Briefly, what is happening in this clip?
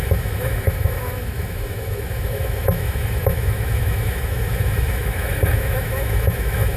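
Wind from a paraglider's airspeed buffeting the camera microphone as a steady low rumble, broken by sharp clicks and knocks at irregular intervals.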